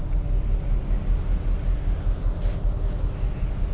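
Steady low rumble on the icebreaker's open deck, with a faint hum running through it: the ship's engines and machinery running as it moves through sea ice.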